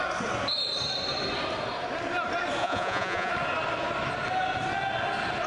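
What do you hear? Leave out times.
Live basketball game sound in a gym: a ball bouncing on the court under the continuous chatter and calls of players and spectators.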